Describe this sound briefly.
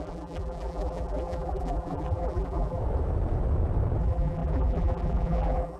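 Water from a small stream running over rocks.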